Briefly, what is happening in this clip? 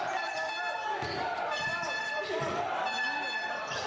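Basketball game in a gym: a ball bouncing repeatedly on the court amid voices of players and crowd echoing in the hall, with short high tones now and then.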